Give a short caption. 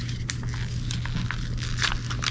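Gloved hands tearing open and handling the packaging of iodine swab sticks.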